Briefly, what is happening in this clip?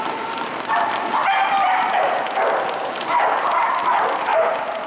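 A small dog barking over and over in a steady string of short, high barks as it runs an agility course.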